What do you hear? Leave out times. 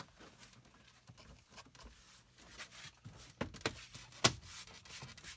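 Plastic lower dash trim panel rubbing and knocking against the dashboard as it is worked back into place by hand, with a scattering of sharp clicks and taps.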